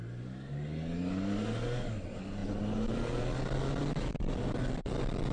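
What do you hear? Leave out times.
Triumph Trident 660's three-cylinder engine accelerating hard.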